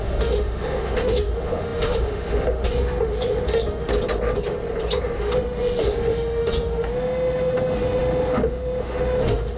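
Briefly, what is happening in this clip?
Old reel-type rock picker at work behind a tractor: a steady mechanical hum and grind with frequent irregular knocks and clatters as rocks, dirt and stalks are swept by the tined reel against its steel basket.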